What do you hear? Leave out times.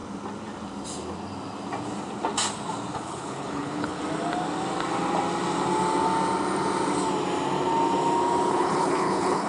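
Diesel engines of a cable logging yarder and grapple machine running under load, revving up and down over and over as logs are hauled up the slope by cable, with a higher whine rising in pitch alongside. A few sharp clanks stand out above the engine noise.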